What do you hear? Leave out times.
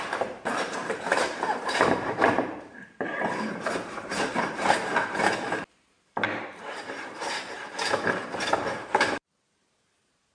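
Hand plane shaving a maple tabletop: long runs of fast rasping strokes with short pauses between them.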